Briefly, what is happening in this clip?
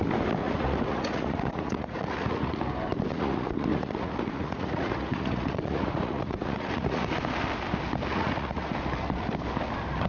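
Fireworks and firecrackers going off all around in rapid succession: a dense, unbroken crackle of bangs.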